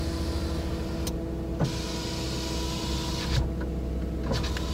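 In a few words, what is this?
car engine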